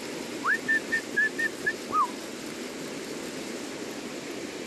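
A short whistled phrase of about seven clear notes lasting a second and a half. It opens with a rising note, runs through short notes at one high pitch, and ends on a lower falling note. A steady rushing of river water runs underneath.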